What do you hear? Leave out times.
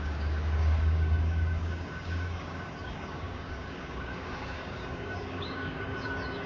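Distant Boeing KC-135R Stratotanker's four CFM56 turbofans running on the landing rollout: a steady rumble with a thin steady whine.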